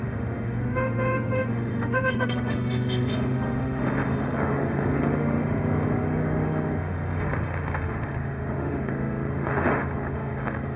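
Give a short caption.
Motorcycle engines running in a large group ride.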